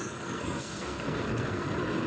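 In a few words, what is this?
garbage truck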